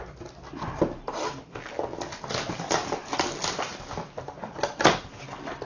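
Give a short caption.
Plastic wrapper of a 2020 Bowman baseball card pack crinkling as it is handled and opened by hand.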